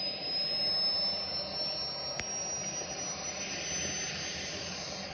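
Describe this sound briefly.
Kingtech K-260 model jet turbine running: a steady rushing noise with a thin high whine that rises slowly in pitch.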